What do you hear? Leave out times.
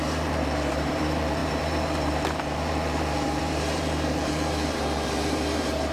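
Bobcat MT100 mini skid steer's engine running steadily under work, with a higher whine that comes and goes over it.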